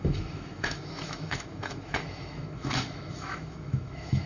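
A string of light clicks and knocks from a plastic cooking-oil bottle being handled and set down on the kitchen counter. The two sharpest come about a second and three seconds in, over a low steady hum.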